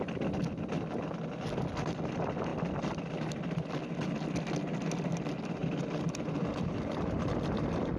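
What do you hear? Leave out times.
Wheeled luge cart rolling fast down a concrete track: a steady rumble with constant small rattles and knocks from the bumps, mixed with wind on the microphone.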